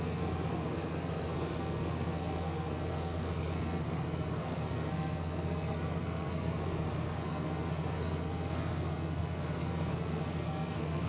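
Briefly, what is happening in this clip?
Steady drone of a Bombardier Q400 NextGen's Pratt & Whitney PW150A turboprops and six-bladed propellers heard inside the passenger cabin, a deep propeller hum under a rushing airflow noise, during the descent with the main landing gear extended.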